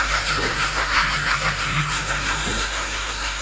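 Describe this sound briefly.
N-scale model steam locomotive and freight wagons running along the track: a steady rattling hiss of the wheels on the rails over a low, even hum.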